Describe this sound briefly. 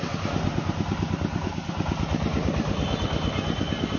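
Single-cylinder diesel engine of a công nông three-wheeled farm truck loaded with sand, running under way with a rapid, even chugging beat.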